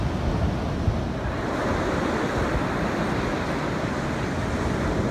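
Steady rush of ocean surf with some wind, growing a little louder about a second in.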